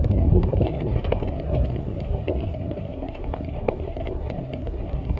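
Mountain bike riding over a grassy dirt track: tyre and wind rumble on the camera's microphone, with scattered clicks and knocks as the bike goes over bumps.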